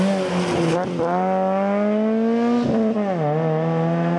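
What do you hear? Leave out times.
Suzuki Swift rally cars' four-cylinder engines revving hard and dropping away again and again, with quick gear changes and lifts for corners as the cars pass on a rally stage. Tyre noise comes and goes with the passes.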